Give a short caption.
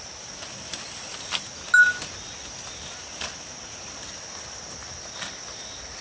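Small bell on a goat's collar clinking now and then as goats pull at and eat leafy branches, with rustling and snapping of leaves and twigs.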